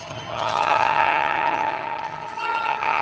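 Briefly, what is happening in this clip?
Indoor futsal game: the ball being kicked and thudding on the wooden hall floor.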